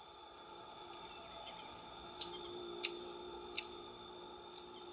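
Black-tufted marmoset calling: two long, high whistles, then five short sharp chirps spaced about a second apart.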